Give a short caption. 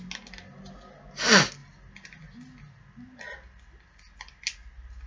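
A small gum wrapper crinkling and clicking as fingers work at it to get it open.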